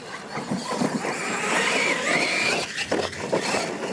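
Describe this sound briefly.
Radio-controlled Losi monster trucks racing on dirt: a motor whine that rises and falls with the throttle over the hiss of knobby tyres on the track.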